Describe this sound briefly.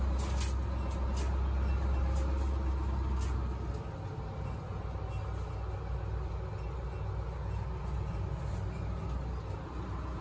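School bus chassis and engine under a locomotive body shell, driving slowly: a steady low engine rumble heard from the cab, with a few sharp knocks and rattles.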